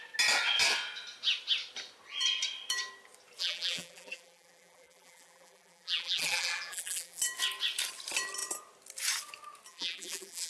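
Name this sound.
rooster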